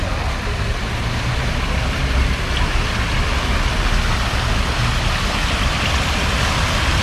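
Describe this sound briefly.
Steady outdoor street ambience.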